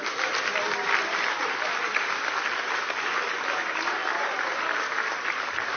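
Steady applause from the deputies in a legislative chamber, a dense even clapping with a few voices faintly mixed in.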